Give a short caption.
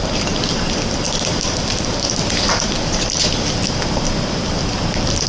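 Baby two-toed sloths chewing shredded vegetables: a run of small, irregular wet clicks and crunches.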